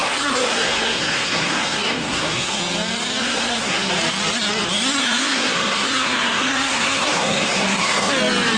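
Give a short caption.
Several 1/5-scale RC race trucks running together, their small two-stroke gas engines revving up and down over one another.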